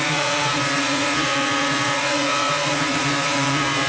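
Yamaha R1 inline-four motorcycle engine held at steady high revs while being run to destruction, smoking heavily. Right at the end its pitch starts to drop as it begins to fail.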